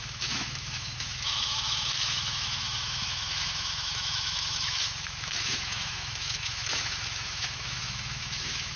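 Dry sugarcane stalks and leaves rustling and crackling as a worker cuts cane by hand, with a few sharp chops of the blade, the loudest about six and a half seconds in. A steady low hum runs underneath.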